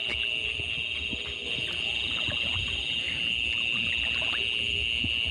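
A steady, high-pitched night chorus of calling frogs and insects from the flooded paddy, with faint small splashes in the water.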